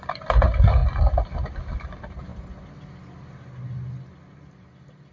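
Open-pit mine blast going off: a sudden deep boom about half a second in, then a rumble with several close peaks over about a second that dies away over the next few seconds.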